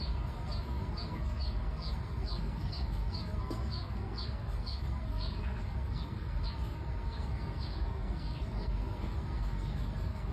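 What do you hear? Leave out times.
A small animal peeping.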